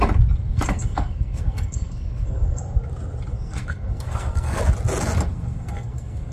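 Clicks, scrapes and rattles of a metal brace bracket being handled and fastened to a sign door, over a low steady rumble.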